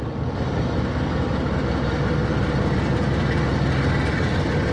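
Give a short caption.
GE GEU-20 locomotive's 7FDL-12 diesel prime mover running hard under load as the train picks up speed.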